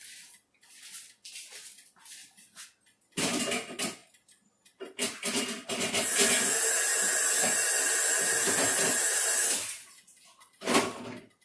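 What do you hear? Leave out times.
Scattered taps, clinks and knocks of a wooden spoon and utensils against a stainless steel saucepan of cooking soup.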